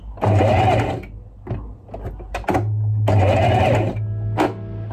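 Singer Heavy Duty electric sewing machine stitching in two short runs of about a second each, its motor humming under the rapid needle clatter, with a few sharp clicks between and after the runs.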